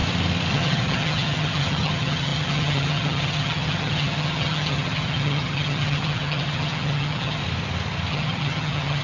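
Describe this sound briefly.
An engine running steadily, its low hum slowly getting quieter.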